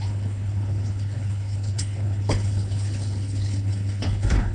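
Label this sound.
dishes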